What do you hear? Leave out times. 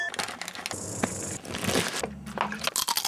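A quick run of short close-up sounds cut one after another.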